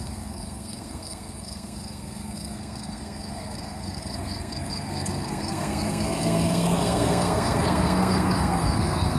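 Insects chirping in a steady, rhythmic high pulse, about five a second. From about halfway in, a vehicle on the road grows louder as it approaches.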